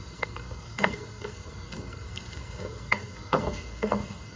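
Chopped onions landing in a lightly oiled nonstick frying pan and being pushed around with a wooden spatula: scattered light taps and scrapes, a few of them close together in the last second and a half.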